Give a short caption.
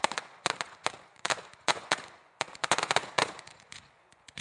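Fireworks barrage.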